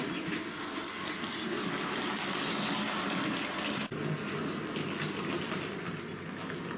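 Hornby model steam locomotive running on the layout's track: a steady running noise from the motor and wheels with a string of light clicks over the rail joints. The sound drops out for an instant about three and a half seconds in.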